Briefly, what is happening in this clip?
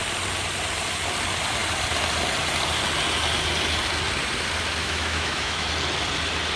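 Aster gauge 1 live-steam Battle of Britain Pacific running with a goods train: a steady hiss and rattle of steam and wheels on the rails.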